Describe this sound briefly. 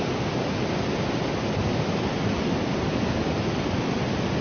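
Fast whitewater mountain stream rushing steadily and loudly through a rocky gorge.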